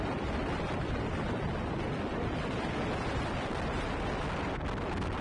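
Strong wind buffeting the microphone: a loud, steady rush, heaviest in the low end.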